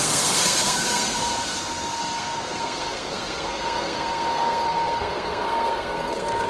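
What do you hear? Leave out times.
Airbus A320-family twin-engine jet airliner on final approach passing low overhead.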